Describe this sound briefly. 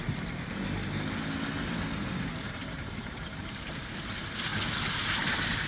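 A car's engine and its tyres on a dirt track, heard from inside the cabin while driving.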